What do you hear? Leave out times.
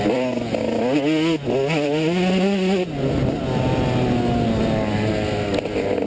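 Yamaha YZ 125's 125 cc two-stroke single-cylinder engine at racing revs, close up, its pitch climbing and dropping back again and again as the bike is throttled hard and shifted around the track.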